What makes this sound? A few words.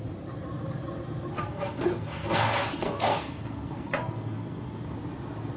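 kitchen utensils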